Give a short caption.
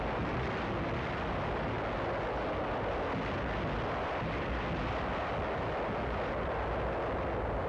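Heavy naval gunfire from warships bombarding the shore, heard as a dense, continuous din of guns and explosions with no single shot standing out, on an old 1940s film soundtrack.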